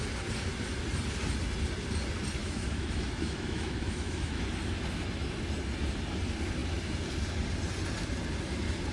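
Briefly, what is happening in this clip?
Freight train of open gondola wagons passing at a steady speed: a continuous low rumble of wagon wheels running on the rails.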